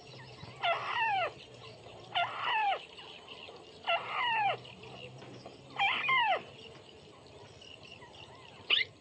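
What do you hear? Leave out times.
White-browed crake calls.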